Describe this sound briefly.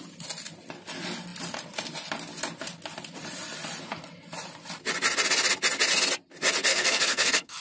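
Hands rubbing, sliding and pressing sheets of XPS foam.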